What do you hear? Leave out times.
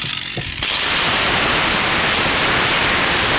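Handheld angle grinder with an abrasive disc grinding the blade of a four-blade Yamaha 15 outboard propeller, reshaping the blade profile.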